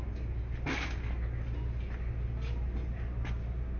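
Shop-floor background of a steady low hum, with one sharp knock about a second in and a few fainter clicks later: the clatter of workers stocking shelves.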